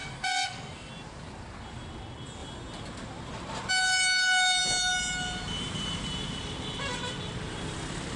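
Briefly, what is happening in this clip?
Escort vehicle's siren sounding.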